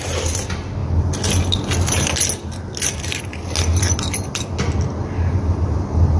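Rustling handling noise with a cluster of sharp clicks and clinks as a hand moves close to the microphone and picks up a keyring with a clear plastic fob, over a faint steady low hum. The clinks come mostly in the first half, thinning out after about five seconds.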